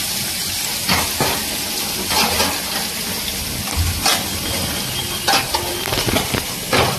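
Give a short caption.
Fritters sizzling as they deep-fry in hot oil in a small kadhai, with scattered clinks and scrapes of a metal perforated skimmer against the pan as they are turned.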